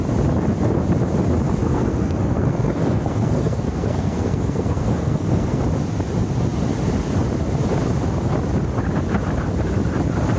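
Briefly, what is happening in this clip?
Rough sea surf breaking and washing against a boulder seawall, with strong wind buffeting the microphone.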